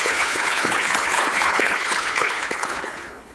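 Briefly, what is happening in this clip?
Audience applauding, with one person's sharper claps standing out close to the microphone.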